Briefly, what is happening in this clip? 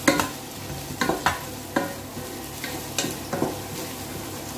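Chopped tomato, garlic and onion sizzling in oil in a pot, stirred with a wooden spatula that knocks and scrapes against the pot many times.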